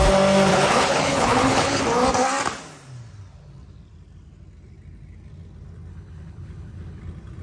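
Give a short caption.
Race cars, a turbocharged K-swapped Toyota MR2 and an LS V8 Fox-body Mustang, running at full throttle in a drag race.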